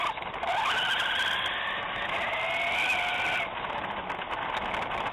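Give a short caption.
RC car motor whining, its pitch repeatedly rising and falling as it speeds up and slows, over steady rolling noise, heard from a camera mounted on the car itself.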